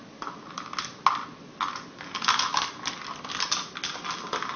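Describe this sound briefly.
Plastic cat treat ball being nosed and rolled across a hard tile floor by a cat, giving a quick, irregular run of rattling clicks from the loose treats inside and the ball knocking on the tiles.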